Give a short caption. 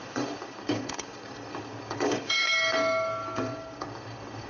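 A metal spoon stirring and knocking against an aluminium cooking pot, with separate clicks and scrapes.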